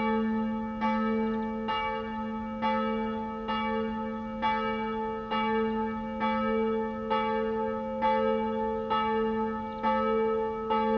Šentjob, Koroška - Church Bell in St. Job (schuettelgrat)